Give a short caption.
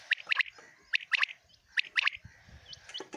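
Common quail calling from inside cloth-covered cages: short, sharp calls repeated in quick runs.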